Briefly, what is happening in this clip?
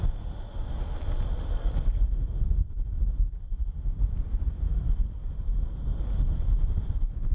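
Wind buffeting the camera microphone in a steady low rumble, with footsteps on dry dirt.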